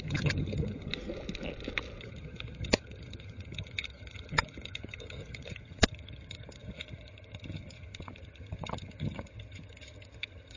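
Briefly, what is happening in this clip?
Camera housing plunging into seawater: splashes and bubbling gurgles.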